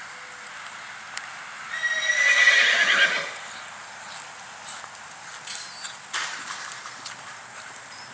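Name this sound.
horse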